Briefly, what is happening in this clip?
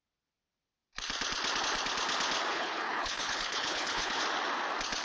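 FMK-3 submachine gun firing 9 mm Parabellum on full automatic.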